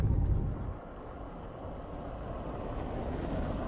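Low road rumble of a car driving, heard from inside the cabin: louder for about the first second, then dropping to a steadier, quieter rumble that slowly builds again.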